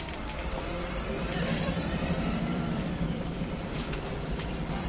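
A VDL SB200 single-deck bus heard from inside, with its engine running and road noise under it as a steady low drone that gets a little louder about one and a half seconds in. A couple of short sharp clicks come near the end.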